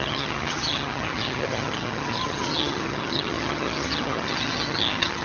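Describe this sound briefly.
Small birds chirping in short, repeated calls.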